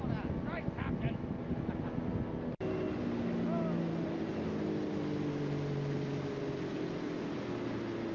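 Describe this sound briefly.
Outboard motor running on a moving small boat, heard with wind and water noise and a few voices. After a cut the engine note falls slowly and steadily.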